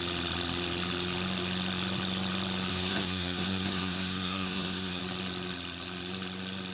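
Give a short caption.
Two Ferrari 488 twin-turbo V8s cold-starting one after the other.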